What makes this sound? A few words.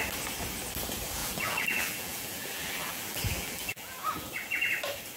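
bird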